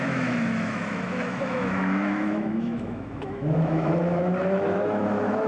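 Two historic rally cars at speed on a tarmac stage. A red classic Porsche's engine runs and fades away. About three and a half seconds in, an Austin-Healey arrives, its engine rising in pitch as it accelerates.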